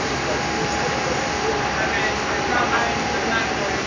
Soundscapes > Urban
Bus Station on Busy Tuesday
Recorded September 2, 2025.
talking, college, bus-stop